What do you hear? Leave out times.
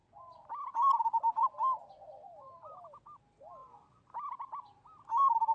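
Zebra dove (perkutut) singing.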